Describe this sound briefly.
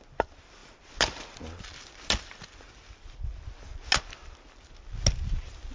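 Firewood being split into small pieces.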